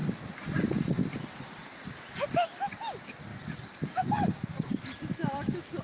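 A warthog and Yorkshire terriers at play: a run of short, low, grunt-like sounds with a few brief high whines that rise and fall in the middle.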